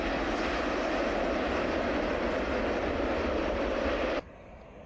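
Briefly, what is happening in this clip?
Airbus A330-300 airliner's Rolls-Royce Trent 700 jet engines running as it comes in to land.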